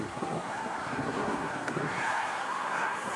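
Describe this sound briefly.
Road vehicles moving slowly past.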